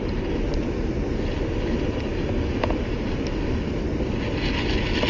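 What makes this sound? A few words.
fishing reel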